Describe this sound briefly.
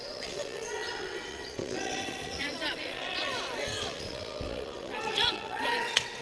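Sounds of a basketball game in a large gym: players and spectators calling out over the bounce of the ball on the court.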